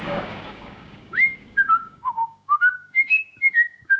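A rumbling noise dies away over the first second, then a person whistles a short tune of about ten quick notes that rise and fall, each note sliding up into place.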